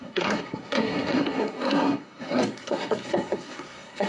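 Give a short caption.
Porsche 944 door window glass being worked into the door by hand, scraping and rubbing against the rubber seals and window tracks, with irregular knocks and bumps.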